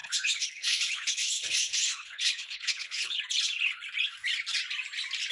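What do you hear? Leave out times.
A flock of budgerigars chattering and chirping in stretches broken by a few brief silences.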